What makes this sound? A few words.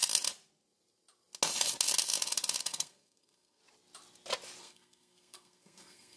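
welder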